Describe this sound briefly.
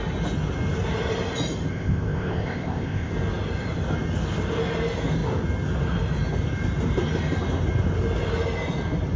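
Double-stack intermodal well cars of a long freight train rolling past: a steady, loud rumble of steel wheels on rail.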